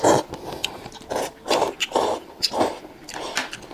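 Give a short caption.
Close-up eating sounds from two people: steady chewing with many small wet clicks and lip smacks, broken by several louder slurps of noodles and broth from metal bowls.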